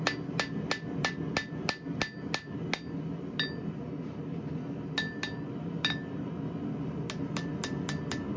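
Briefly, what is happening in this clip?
Hand hammer striking a red-hot mild steel bar on an anvil, each blow ringing briefly.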